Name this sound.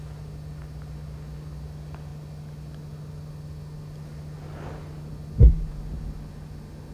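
hum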